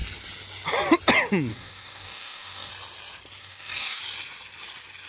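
Garden hose spray nozzle hissing steadily as a thin jet of water sprays onto grass. About a second in, two quick, loud squeals fall sharply in pitch.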